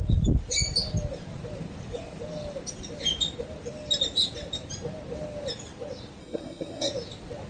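Outdoor birdsong: a dove cooing in a long run of short, repeated low notes, with small birds chirping high above it. A loud low rumble stops about half a second in.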